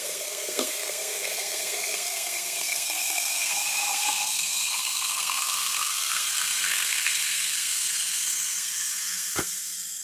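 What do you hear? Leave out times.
A drink is poured into a tall glass, fizzing.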